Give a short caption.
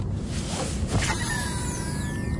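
Shimano Curado DC baitcasting reel on a cast: the spool spins with the whine of its digital-control brake, falling in pitch as the spool slows.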